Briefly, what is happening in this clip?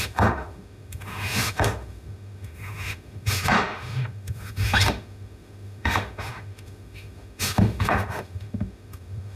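Large kitchen knife slicing through raw pumpkin onto a wooden cutting board.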